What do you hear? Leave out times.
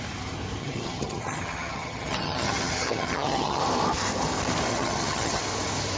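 Shark PowerDetect Pet stick vacuum running with its crevice tool, a steady rush of suction as it picks up dust and grit along a carpet edge, with scattered small ticks.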